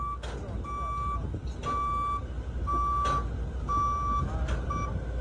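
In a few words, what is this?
backup alarm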